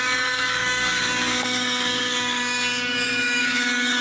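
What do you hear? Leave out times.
Thunder Tiger Raptor 50 radio-controlled helicopter in forward flight, its nitro glow engine and rotor blades making a continuous high-pitched whine. The pitch drifts a little up and down, and the sound swells and fades as it flies about.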